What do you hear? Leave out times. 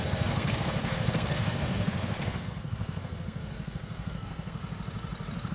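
The JAP two-cylinder petrol engine of a Road Machines contractor's monorail running steadily.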